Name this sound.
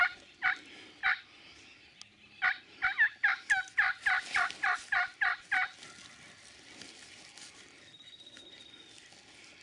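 turkey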